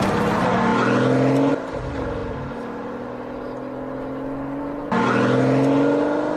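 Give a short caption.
Recorded car engine revving sound played back.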